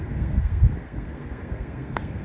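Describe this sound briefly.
A putter strikes a golf ball.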